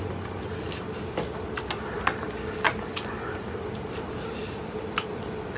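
A metal spoon clicking lightly against a ceramic bowl of sticky natto and mekabu as it is stirred and scooped: about seven scattered clicks over a faint steady hum.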